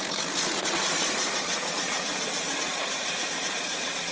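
Plastic wheels of a large toy fire truck rolling over rough asphalt, a loud steady grinding rattle as the truck is pushed and pulled along.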